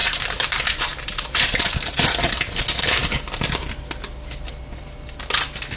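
Foil trading card pack wrapper being torn open and crinkled by hand: a dense run of crackles and rips that dies down about four seconds in, with a few more crackles near the end.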